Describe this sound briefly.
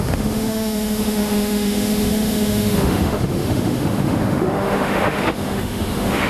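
Multirotor drone's motors and propellers buzzing steadily, the pitch shifting a little as it manoeuvres.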